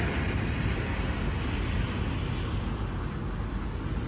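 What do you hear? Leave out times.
Jet airliner coming in to land, its engine noise fading away after passing overhead, over steady wind rumble on the microphone.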